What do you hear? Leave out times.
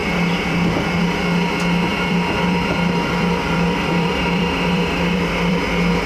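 Electric stand mixer running steadily at one speed, its beater working a cream filling in a stainless steel bowl, with a constant motor hum and whir.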